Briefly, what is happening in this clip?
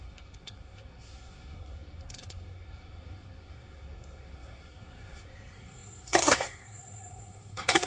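Wrench and steel brake parts clanking.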